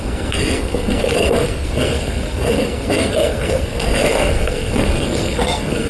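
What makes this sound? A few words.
rubble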